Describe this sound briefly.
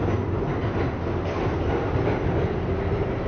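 Loud, steady rumble of a New York City subway car running along the track, heard from inside the car, with a continuous motor hum and faint clicking of the wheels.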